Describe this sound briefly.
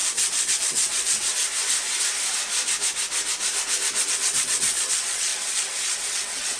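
Leather being sanded by hand with quick back-and-forth strokes of an abrasive, a gritty hiss. It starts as a few short bursts of scrubbing.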